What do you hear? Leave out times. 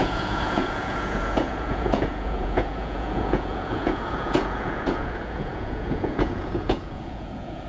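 Class 150 Sprinter diesel multiple unit departing, its underfloor Cummins diesel engines running under power.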